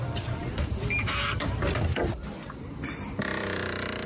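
Hotel-room door handle and lock being worked: several small clicks and a rattle, then a sharp click a little after three seconds in, followed by a drawn-out tone like a creak.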